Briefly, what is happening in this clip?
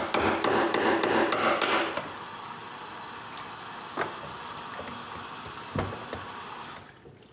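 A hammer driving a metal hand tool into a boiled cattle skull, in bursts of rapid knocks of metal on bone, to knock the ear bone loose.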